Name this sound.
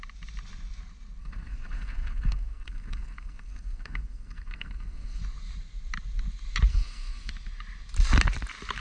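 wind and splash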